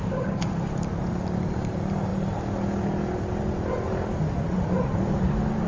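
Steady low engine drone with a hum, with two faint clicks about half a second in.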